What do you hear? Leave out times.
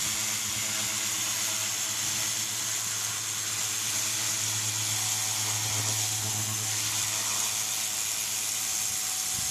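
Pressure washer running steadily, its jet hissing against a stone wall over the low, even hum of the pump.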